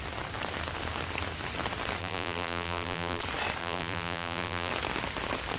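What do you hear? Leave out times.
Heavy rain falling on river water and muddy bank: a steady hiss with many single drops ticking close by.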